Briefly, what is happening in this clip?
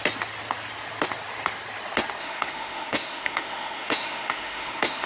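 Hammer driving a wooden wedge into the eye of a hewing hatchet to lock the head onto its new handle.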